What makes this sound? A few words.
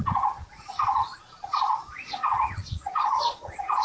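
bird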